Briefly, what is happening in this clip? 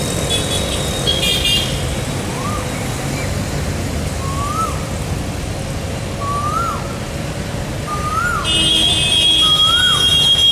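Street ambience with a steady low traffic rumble.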